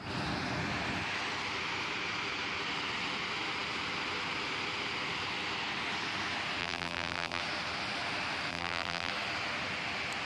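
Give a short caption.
Whitewater stream cascading down a narrow rock chute: a steady rush of falling, churning water.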